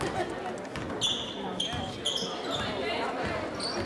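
Basketball dribbled on a hardwood gym court, with three or four short, high squeaks of sneakers on the floor from about a second in, over spectator chatter in the hall.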